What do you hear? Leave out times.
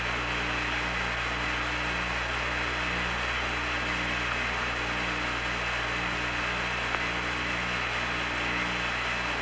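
Steady hum and hiss of an open air-to-ground radio link.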